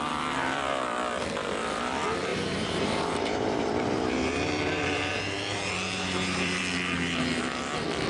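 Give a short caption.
Several vintage motocross bikes racing, their engines revving up and down and overlapping.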